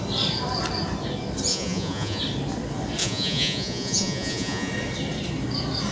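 Small birds chirping in short high calls here and there, with a quick run of about four notes near the end, over a steady low background rumble.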